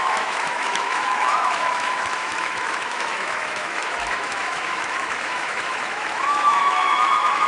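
A large auditorium audience applauding steadily, with a few long high-pitched calls held over the clapping. The applause eases a little midway and swells again near the end.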